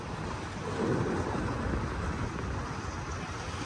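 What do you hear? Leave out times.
A load of aggregate sliding out of a raised dump truck body: a steady rumbling hiss.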